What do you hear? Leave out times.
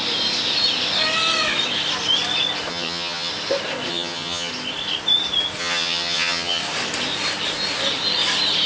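Songbirds chirping and calling over and over.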